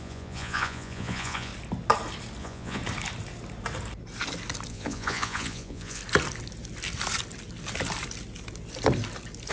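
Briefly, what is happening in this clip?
Gloved hand tossing raw beef cubes, onion, potato and carrot chunks in an oily paprika sauce in a stainless steel pot: wet squishing with small irregular knocks and clatters of pieces against each other and the pot.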